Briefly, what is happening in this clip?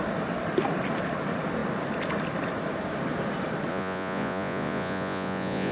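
River water flowing and gurgling steadily around a kayak.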